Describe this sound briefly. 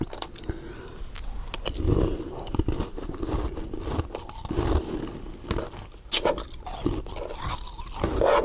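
Close-miked chewing of freezer frost: irregular crunches and crackles as the packed ice crystals are bitten and ground between the teeth.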